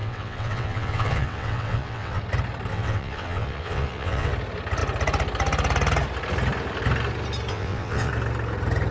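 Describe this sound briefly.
Diesel engines of a Swaraj tractor and a JCB backhoe loader running.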